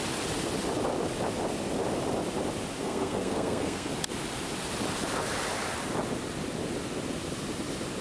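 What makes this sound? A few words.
ocean surf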